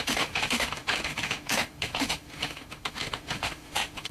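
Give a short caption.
Typing on a backlit computer keyboard.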